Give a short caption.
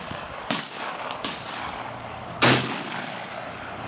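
Polish AK-47 underfolder rifle firing 7.62×39 mm rounds in aimed single shots.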